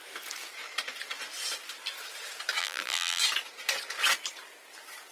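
Metal dishes clinking and scraping as someone eats: a few separate short knocks, with a louder scraping rustle about three seconds in.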